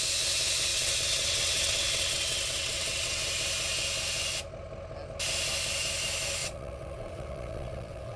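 Truck's rear air-bag suspension hissing loudly as air is moved through its valves while it lifts and levels the trailer's weight. The hiss breaks off about four and a half seconds in, comes back for just over a second, then stops. Under it the truck's diesel engine idles steadily.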